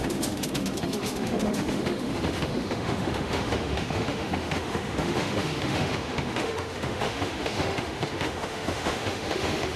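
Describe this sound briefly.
Freight train of loaded tank cars rolling past at close range, a steady rumble with wheels clicking over rail joints.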